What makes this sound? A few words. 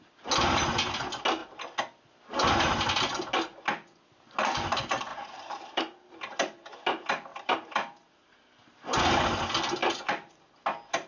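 snowmobile engine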